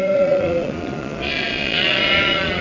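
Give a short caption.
Sheep bleating over and over, a dozen or so calls from several animals, some overlapping.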